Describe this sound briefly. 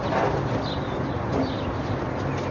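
A pickup truck's hood being lifted off and carried: a few faint knocks and handling sounds from the panel, with birds chirping faintly in the background.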